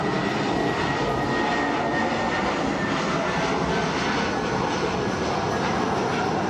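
Airbus A320-214's CFM56 turbofan engines on final approach with the landing gear down: a steady, loud jet rumble with a faint thin whine over it.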